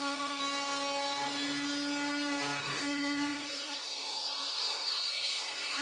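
Corded Makita oscillating multi-tool with a wood/metal blade running steadily as it cuts through drywall beside a fiberglass shower surround. It makes a steady, even-pitched buzz whose level varies only slightly as the blade is pressed into the wall.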